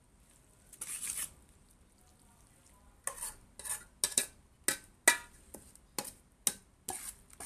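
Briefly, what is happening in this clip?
Metal spoon stirring and tossing instant noodles in a stainless-steel mixing bowl: irregular scrapes and clinks of metal on metal, in short bursts with brief pauses between strokes.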